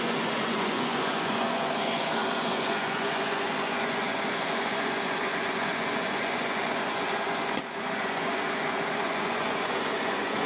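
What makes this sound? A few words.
belt sander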